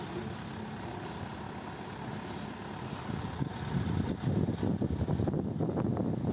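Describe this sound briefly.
JCB 3DX backhoe loader's diesel engine idling steadily.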